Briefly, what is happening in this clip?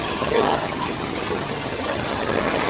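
Rice grain being pushed and spread across a concrete floor with wooden rakes: a steady rustling hiss of grain sliding and pouring.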